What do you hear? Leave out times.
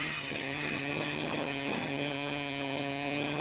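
Two-stroke gasoline chainsaw cutting a log.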